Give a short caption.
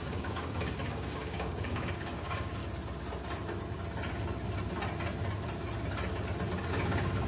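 Single-shaft shredder running with a steady motor hum under a dense crackling rattle of aluminium can pull-tabs being cut and falling through the screen.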